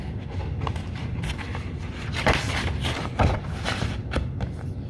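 A paperback book being handled and shut on a table: a few soft paper rustles and short knocks, the two loudest about two and a half and three and a half seconds in.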